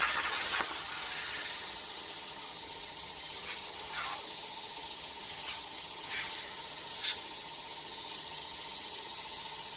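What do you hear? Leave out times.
PrimeWeld Cut60 plasma cutter on a CNC table finishing a cut through quarter-inch steel plate.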